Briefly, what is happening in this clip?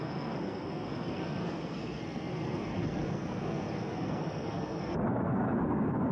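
Canadair CT-114 Tutor jets' turbojet engines: first a steady high whine over a rush of jet noise, slowly growing louder.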